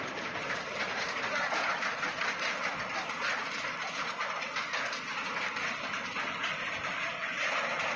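Hail and heavy rain coming down steadily onto the ground and surrounding surfaces: a dense hiss full of sharp ticks from the hailstones striking.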